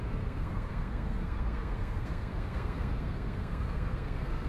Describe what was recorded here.
Parking lot, Environmental sounds